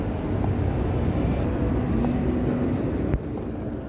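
Steady background rumble of a large indoor shopping-mall atrium, with a single sharp knock about three seconds in.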